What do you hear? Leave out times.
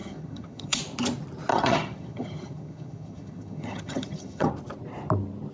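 Hand-sewing handling noise from a cotton-rope wall hanging: rope and cord rubbing and rustling, with a scattering of sharp taps and clicks.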